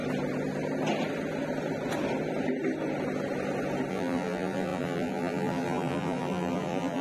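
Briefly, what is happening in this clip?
Diesel tractor engines idling steadily, among them a John Deere 5105's three-cylinder diesel.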